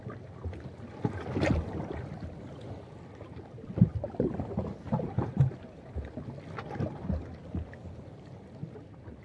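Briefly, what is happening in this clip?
New sea ice cracking, creaking and knocking: thin ice and floes shift and bump against each other, giving irregular sharp cracks and knocks.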